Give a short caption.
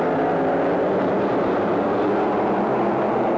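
A field of oval-track stock cars running laps together, their engines blending into one steady, dense drone that does not let up.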